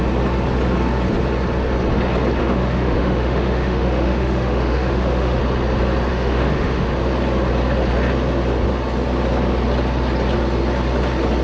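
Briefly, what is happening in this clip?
Yanmar compact tractor's diesel engine running steadily under way, with the rattle and clatter of an antique hay rake being towed through cut hay.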